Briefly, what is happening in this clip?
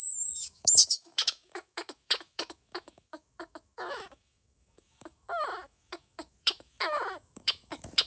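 Baby macaque crying: a falling squeal.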